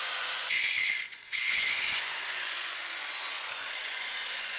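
Handheld grinder grinding down the head of a steel bolt clamped in a bench vise: a steady high hiss, louder for about a second near the start with a short break as the disc lifts off, then running on evenly until it stops.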